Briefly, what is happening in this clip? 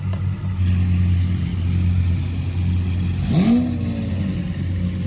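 Lamborghini Aventador V12 engines running with a steady low drone.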